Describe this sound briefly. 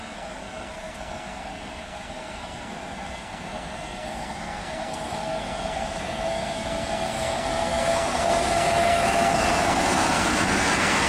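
Electric locomotive hauling a passenger train of railjet coaches past, with a steady whine from the locomotive that swells as it passes and fades away.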